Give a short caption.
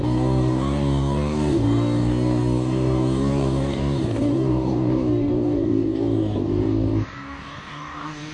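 250cc dirt bike engine at full throttle, climbing in pitch and dropping back again and again through the gears.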